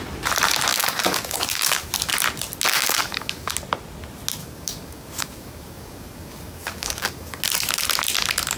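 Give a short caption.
Clear plastic wrappers of individually wrapped gummy candies crinkling as they are picked up and handled, in bursts with short pauses between.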